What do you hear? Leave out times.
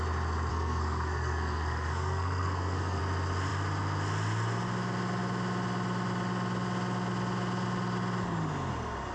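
Oliver 1855 tractor's six-cylinder engine running, first at a steady idle.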